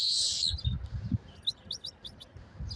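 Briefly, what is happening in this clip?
European goldfinch singing: bursts of fast, twittering trilled phrases with scattered chirps and pauses between.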